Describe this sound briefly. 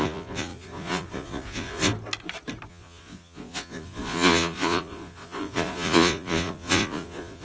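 Irregular clicks, scrapes and light knocks of an RV furnace's blower motor assembly being handled and worked back into its sheet-metal compartment by hand.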